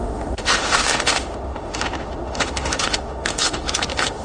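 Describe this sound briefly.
Small twig-burning stove fire crackling, with dry twigs and grass snapped and fed in, giving scattered sharp snaps and scrapes.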